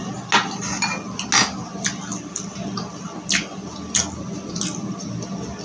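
Metal spoon and fork clicking and scraping against a plate in a close-miked eating show: several sharp, irregular clinks, the loudest about one and a half seconds in.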